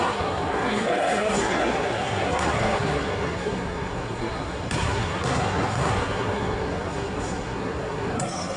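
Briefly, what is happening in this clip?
Basketball dribbling and sneakers squeaking on a hardwood gym floor during play, with scattered shouts from players and spectators.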